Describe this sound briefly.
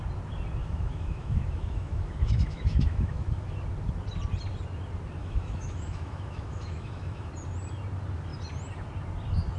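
Outdoor ambience through a low-quality camera microphone: a low rumble.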